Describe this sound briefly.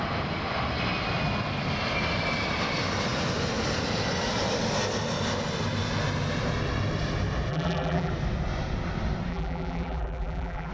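Jet airliner flying low overhead.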